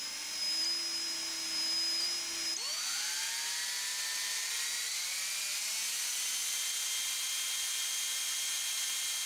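Electric drill running with no load, a tiny drill bit shimmed into its chuck with wire and spinning without wobble. The motor runs at a lower speed at first, then climbs in pitch as it is brought up to a higher speed about three seconds in, and holds a steady whine from there on.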